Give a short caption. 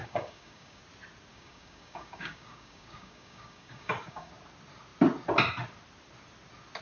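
Kitchen clatter: scattered knocks and clunks of dishes and things being picked up and set down on a countertop.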